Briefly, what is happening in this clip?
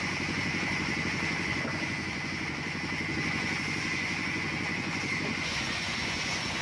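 Large vertical band saw running steadily with a steady high whine as a log is fed through it, the blade ripping along the length of the log.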